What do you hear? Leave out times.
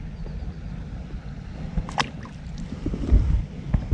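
Wind rumbling on the microphone, with a few brief knocks and rustles.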